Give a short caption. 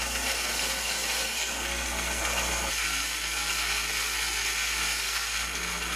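Bench grinder running with a knotted wire wheel.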